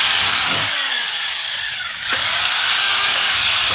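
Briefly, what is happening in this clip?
Corded electric drill boring into the wall of a plastic jerrycan, running in repeated loud runs with the motor pitch rising and falling in each as the bit loads.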